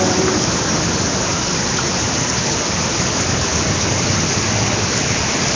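Steady rain falling on a wet street, an even hiss.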